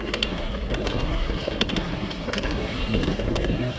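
Water splashing and lapping around a kayak on the sea, with scattered small ticks and splashes over a steady wash, and wind buffeting the microphone.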